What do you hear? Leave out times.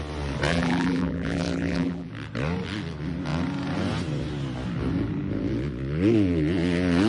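GasGas 450 motocross bike's single-cylinder four-stroke engine revving hard, its pitch rising and falling again and again with throttle and gear changes.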